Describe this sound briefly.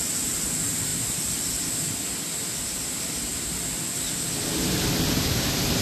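Steady outdoor ambience.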